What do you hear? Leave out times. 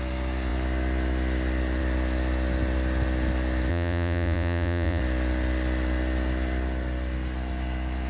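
Harbor Freight Storm Cat 900-watt 63cc two-stroke generator engine running steadily under an electrical load of fans and a halogen lamp. Its engine note shifts several times as the loads are switched off and on, bending in pitch and settling again quickly.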